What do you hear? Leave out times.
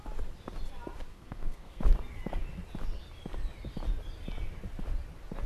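Footsteps of a person walking at a steady pace on a paved path, heard close up as a regular run of soft thuds.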